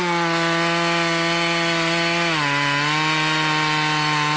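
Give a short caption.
Husqvarna 450 two-stroke chainsaw. It runs hard.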